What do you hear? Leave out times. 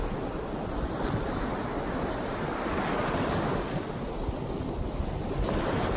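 Choppy lake waves breaking and washing up on a sandy shore.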